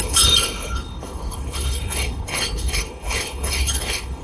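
Steel engine lift plate being set down on the intake manifold studs of a Ford Y-block V8, with two light metal clinks, then faint scraping about two or three times a second as nuts are run onto the studs by hand.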